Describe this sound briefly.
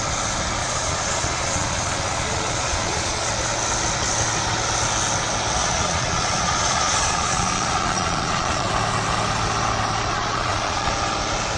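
Case International 1255XL tractor's turbocharged six-cylinder diesel engine running steadily under heavy load, pulling a weight-transfer sled.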